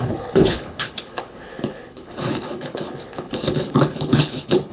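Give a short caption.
A kitchen knife and fork working on a whole pike on newspaper: irregular metal clicks, taps and scrapes as the fish is cut behind the head for filleting.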